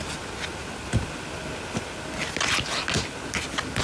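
Topps Turbo Attax F1 trading cards being handled and flipped through one by one: faint scattered card clicks and slides, several in quick succession from about two and a half seconds in.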